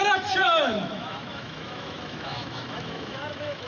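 A man chanting a protest slogan through a microphone and loudspeaker: a long held, steady-pitched shout that slides down in pitch and fades about a second in. Quieter background crowd noise follows until the end.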